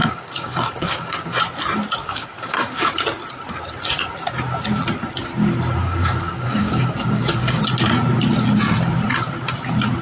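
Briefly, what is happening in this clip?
Close-up eating sounds: chewing, with scattered sharp clicks and crunches from fried papad and potato chips and fingers working rice on a steel plate, over a faint steady high-pitched tone.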